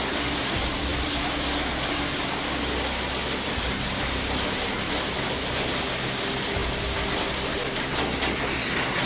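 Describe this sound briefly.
Heavy storm downpour with hail: a dense, steady clatter of hailstones and rain hitting the ground and surfaces.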